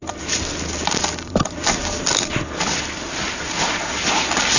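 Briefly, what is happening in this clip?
Sand-cement chunks crumbling and being crushed by hand: a dense run of gritty crackles and sharp crunches.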